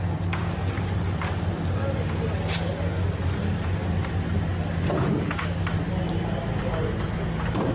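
A steady low hum, with scattered clicks and knocks as a racing sidecar outfit is handled on a tiled paddock floor; two louder knocks come about five seconds in and near the end.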